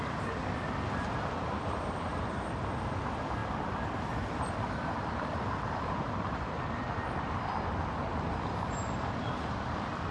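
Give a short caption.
Steady city street ambience, mostly road traffic noise from cars.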